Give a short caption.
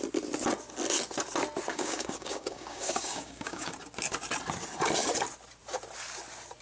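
A small cardboard box being opened and handled by hand.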